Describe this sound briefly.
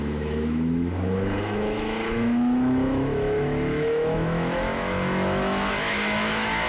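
Naturally aspirated Toyota 4A-GE inline-four with individual throttle bodies on a chassis dyno, pulling at full throttle from low revs toward about 9,000 rpm, its pitch climbing steadily throughout and its intake sound growing harsher and brighter in the upper revs.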